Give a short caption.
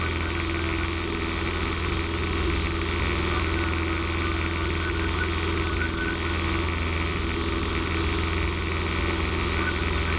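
Cessna 172M's four-cylinder Lycoming engine and propeller running steadily in flight, a constant drone that neither rises nor falls.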